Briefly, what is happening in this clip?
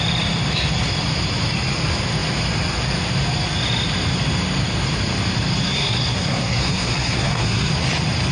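Outdoor ambience.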